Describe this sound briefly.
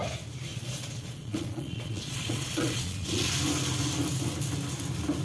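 Wingko cakes sizzling steadily in a metal wingko mould pan on a gas stove, with a fork scraping and clicking against the pan as the cakes are lifted and turned. There are scattered sharp clicks.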